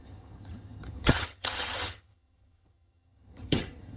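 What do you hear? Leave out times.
Tools being handled and set in and out of a tool bag: scattered clicks, knocks and light metal clinks, with a few louder clusters of rattling. Among them are a cordless impact driver and a tape measure turned over in gloved hands.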